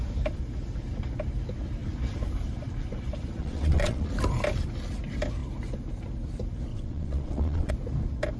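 Vehicle running with a steady low rumble, with a couple of sharp knocks about four seconds in and a few lighter ticks.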